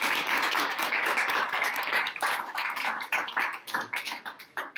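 Audience applauding: dense hand clapping that thins out into a few separate claps and stops near the end.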